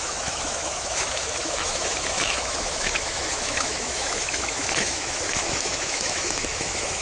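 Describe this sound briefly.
Shallow muddy water running steadily along an irrigation ditch, an even rushing wash with a few faint scattered ticks.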